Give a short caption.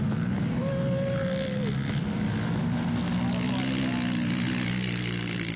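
Racing quad ATV engines running hard, their pitch rising and falling with the throttle through the turns.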